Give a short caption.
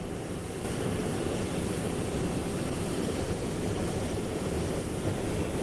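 Steady jet aircraft noise, a continuous low rumble and roar, during a Boeing 737's pushback.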